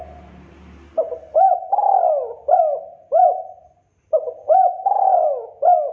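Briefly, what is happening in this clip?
Spotted dove cooing: four phrases of quick coo notes that each rise and fall in pitch, with a short pause between phrases.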